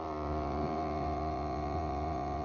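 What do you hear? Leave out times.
Cordless air inflator running with a steady mechanical hum as it pumps a water-filled fire extinguisher up toward its 100 psi setting.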